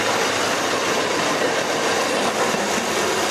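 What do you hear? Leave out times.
Narrow-gauge diesel locomotive under way: steady engine running together with wheel and rail noise, heard from on board.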